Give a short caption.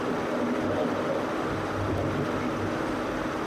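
Steady background hum and hiss, even throughout, with a faint low hum underneath.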